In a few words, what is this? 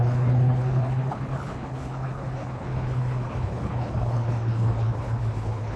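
traffic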